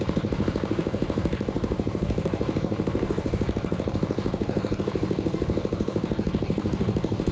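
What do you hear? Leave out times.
The engine driving a large circular sawmill blade runs steadily with a fast, even pulsing.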